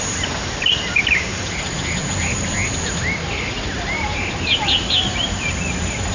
埔里鎮桃米里, Taiwan - In the mountains
In the mountains, Bird sounds
Zoom H2n MS+XY
Nantou County, Taiwan, 12 July 2016